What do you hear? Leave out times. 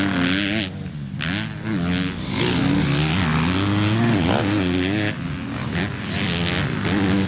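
Motocross bike engines revving hard, their pitch rising and falling again and again as the throttle is opened and shut.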